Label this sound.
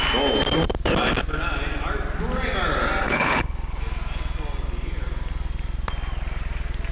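voices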